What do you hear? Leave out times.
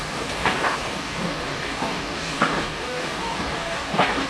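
Passenger coaches of a steam train rolling along with a steady rumble.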